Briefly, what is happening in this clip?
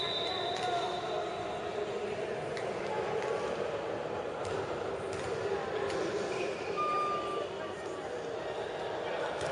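Handball bouncing on a gym court during play, with voices shouting in a large echoing hall.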